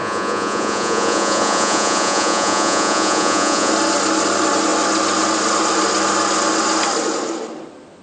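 Welding positioner's electric drive motor and gearbox running with a steady hum and gear whine as the table moves, then winding down and stopping near the end.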